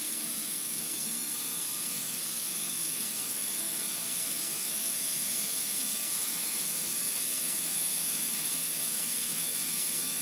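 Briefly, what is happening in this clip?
Steady hiss of compressed air from the pneumatic vacuum system holding the suction-cup grippers.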